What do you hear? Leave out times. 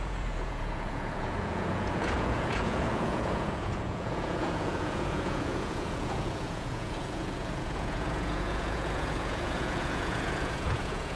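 Road traffic driving over a railway level crossing: cars and heavy trucks rolling across.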